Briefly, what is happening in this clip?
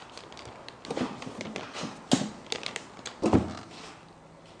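Cardboard box and packaging being handled: irregular rustling and scraping of cardboard and paper with a few dull knocks as items are lifted out of the box and set down on a table.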